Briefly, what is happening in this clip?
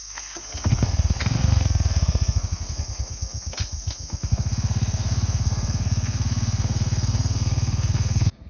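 Steady high-pitched insect chorus.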